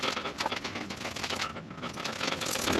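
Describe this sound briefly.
Light rustling and crackling handling noise.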